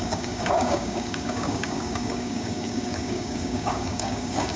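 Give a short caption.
Model freight cars rolling along the track, their wheels clicking irregularly over the rails, over a steady hum.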